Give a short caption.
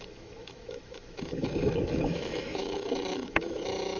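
Underwater sound recorded by a diver's camera.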